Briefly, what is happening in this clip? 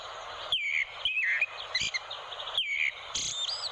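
Eyebrowed thrush singing.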